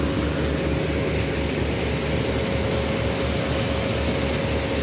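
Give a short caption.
Asphalt batching plant machinery running: a loud, steady drone with a fast low throb and a steady hum.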